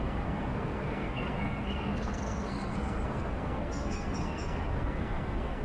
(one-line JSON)
{"title": "Innsbruck, vogelweide, Waltherpark, Österreich - Frühling im Waltherpark/vogelweide, Morgenstimmung", "date": "2017-03-14 05:44:00", "description": "walther, park, vogel, weide, vogelgezwitscher, autoverkehr, stadtgeräusche, singende vögel, winterzeit gegen 5:44, waltherpark, vogelweide, fm vogel, bird lab mapping waltherpark realities experiment III, soundscapes, wiese, parkfeelin, tyrol, austria, anpruggen, st.", "latitude": "47.27", "longitude": "11.39", "altitude": "575", "timezone": "Europe/Vienna"}